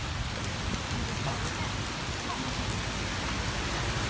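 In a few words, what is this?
rain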